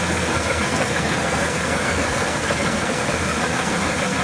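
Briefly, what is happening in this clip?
Yongwon Super Con SP300 cone crusher running under load, with crushed stone pouring and rattling into its feed bowl over a loud, steady machine noise carrying a few steady tones.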